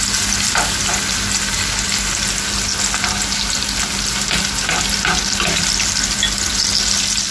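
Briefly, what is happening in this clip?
Tortang giniling patties (minced beef, vegetables, egg and flour batter) frying in oil in a nonstick pan.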